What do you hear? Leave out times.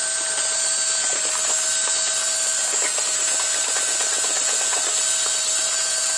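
Cordless drill running steadily with a mixing attachment, stirring two-part polyurethane pouring foam in a plastic tub.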